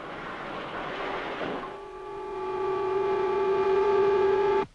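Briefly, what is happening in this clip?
Steam hissing.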